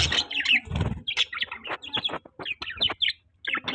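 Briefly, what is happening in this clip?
A group of budgerigars chattering and chirping: a near-constant stream of short, high chirps.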